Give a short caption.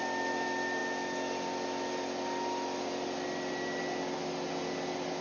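Homemade jet engine's turbine driven by compressed air with gas burning in its combustion chamber: a steady rush of air with a whine that drifts slowly up and down in pitch, the engine not running on its own.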